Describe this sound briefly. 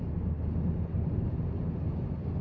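Engine and road noise inside the cab of a moving Volkswagen Transporter T6 van: a steady low rumble with tyre hiss.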